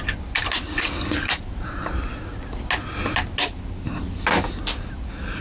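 Light metallic clicks of steel hex-shank screwdriver bits being handled and pushed into a magnetic bit holder in an impact driver's quick-release chuck, about ten sharp clicks at uneven intervals.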